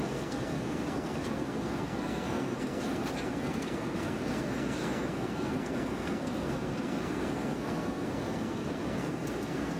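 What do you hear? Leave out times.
Steady cabin noise inside an Airbus A320 on its approach: an even, low roar of jet engines and airflow.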